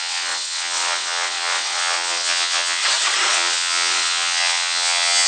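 Garden hose spray nozzle hissing as its water jet sprays onto a plastic ride-on toy, rinsing off soap foam. The hiss gets a little louder about half a second in.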